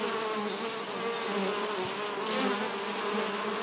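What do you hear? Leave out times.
Honeybees buzzing in flight at the hive entrance: a continuous, many-voiced drone whose pitch wavers, swelling briefly several times as single bees fly close past.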